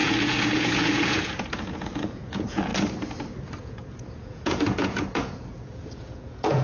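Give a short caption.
Electric blender running steadily as it purées a green herb-and-oil marinade toward a pesto-like texture.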